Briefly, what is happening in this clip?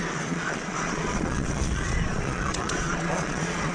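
Fat-tire mountain bike rolling fast over a wet dirt trail: steady tyre and drivetrain noise.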